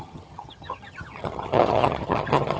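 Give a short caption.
A flock of chickens clucking.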